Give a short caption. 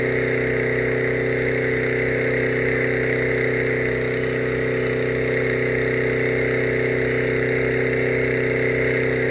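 A small engine running at a steady speed, a constant drone that does not rev up or down.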